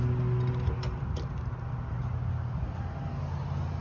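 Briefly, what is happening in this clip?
Refuelling a car at a gas station pump: sharp clicks and knocks of the fuel nozzle and filler being handled, over a steady low hum.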